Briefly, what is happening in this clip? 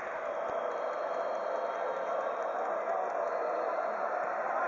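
Baseball stadium crowd clapping and cheering: a dense, steady din of many voices and hands.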